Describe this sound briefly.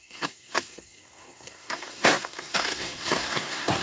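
Pole-mounted harvesting sickle knocking and scraping against an oil palm's frond stalks in scattered sharp clicks.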